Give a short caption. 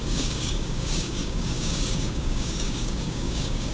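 Hands rubbing close to a binaural microphone as a role-played shoulder massage.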